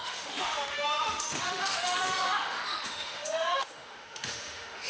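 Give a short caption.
Basketball game: players and coaches shouting across the court while the ball bounces on the wooden floor.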